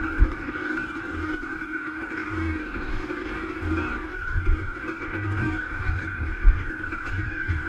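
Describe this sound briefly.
Dirt bike engine running at low revs, heard from a helmet camera, with repeated low thumps and knocks as the bike crawls over rocks.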